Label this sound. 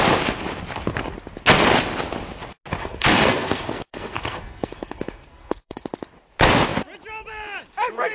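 gunfire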